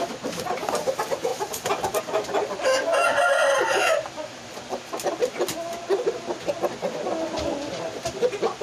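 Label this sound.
rooster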